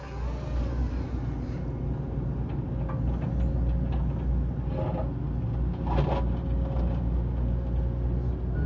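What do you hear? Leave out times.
John Deere 135G excavator's diesel engine running steadily as the machine travels.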